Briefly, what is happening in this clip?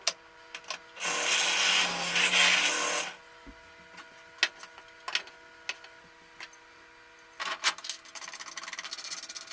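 Benchtop drill press boring through plywood in two short, loud bursts.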